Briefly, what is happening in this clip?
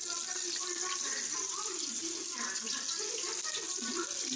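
Slices of Spam frying in olive oil in a non-stick pan: a steady high hissing sizzle full of small crackles.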